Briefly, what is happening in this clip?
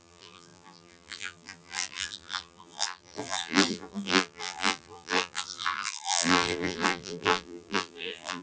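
Close-miked biting, crunching and chewing of crisp-fried birria tacos and tortilla chips.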